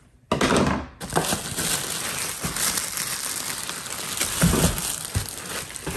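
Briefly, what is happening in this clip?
Clear plastic bag crinkling steadily as it is handled and lifted out of a cardboard box, with a few dull knocks.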